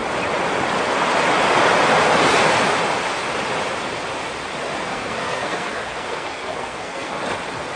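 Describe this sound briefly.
Small waves washing up onto a sandy beach and drawing back, a steady surf hiss.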